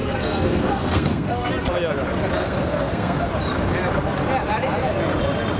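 Several people's voices talking indistinctly over a steady low background rumble.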